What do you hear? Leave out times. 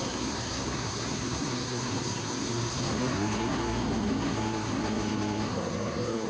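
2019 Polaris Sportsman 570's single-cylinder engine running under load on a chassis dyno.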